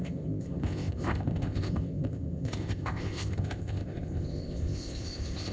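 Pages of a hardcover picture book being handled and turned, a few soft rustles and taps over a low steady hum. About two-thirds of the way through, faint high birdsong chirping begins and carries on.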